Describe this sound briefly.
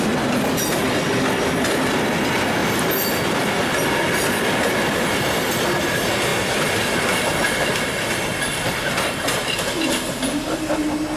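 GNR(I) V Class 4-4-0 compound steam locomotive No. 85 Merlin pulling out.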